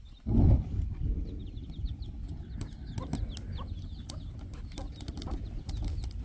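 Farmyard chickens clucking amid many quick, high bird chirps and scattered sharp clicks. A sudden loud thump comes about half a second in, followed by a low rumble.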